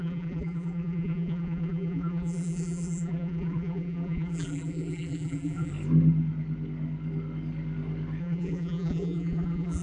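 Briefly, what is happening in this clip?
Kubota D722 three-cylinder diesel of a 1.2-ton mini excavator running steadily at low throttle while the hydraulics are worked.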